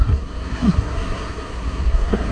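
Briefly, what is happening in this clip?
Whitewater rapids churning loudly around a kayak, heard close up, with irregular low thumps and buffeting as water slaps against the boat and microphone.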